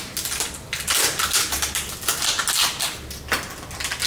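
Crinkly plastic lollipop wrapper and sticker packet crackling in the hands as they are unwrapped, in irregular bursts of sharp crackles.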